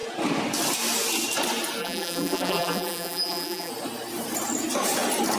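Multi-station hydraulic press line with transfer robots running: a steady machine hum under repeated metallic clinks and clacks as the presses and transfer arms cycle, with one sharp knock a little under three and a half seconds in.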